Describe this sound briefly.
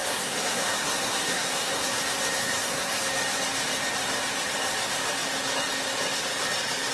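Steel coil slitting line running: strip steel feeding through the rotary slitter knives and rewinding as narrow strands, a loud steady machine noise with a low hum and a faint high whine.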